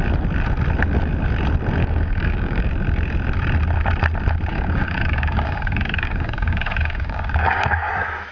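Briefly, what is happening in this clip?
Wind rushing over a bike-mounted camera and a wide knobby fat-bike tyre rolling fast over a dirt and leaf-covered trail.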